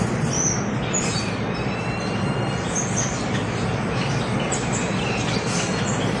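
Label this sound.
finch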